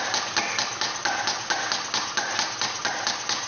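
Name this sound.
model engine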